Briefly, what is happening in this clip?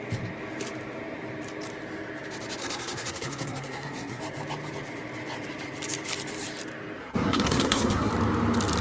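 Crackling of a crusty loaf's crust being handled and broken open by hand.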